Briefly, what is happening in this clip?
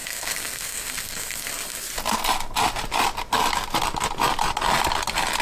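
Food sizzling and crackling in a hot pan.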